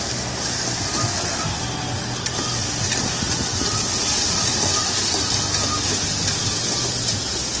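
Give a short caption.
Robotic lawnmower's drive motors running with a low hum as it carries a rider slowly over grass, under a steady high-pitched hiss, with a few sharp clicks.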